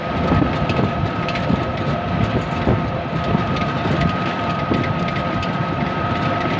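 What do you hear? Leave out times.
Ride noise heard from on board a road vehicle travelling steadily along a paved road: a continuous rumble with a steady, unchanging high whine and a few light rattles.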